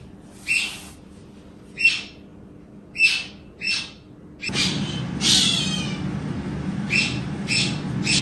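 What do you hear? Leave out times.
Asian small-clawed otter chirping.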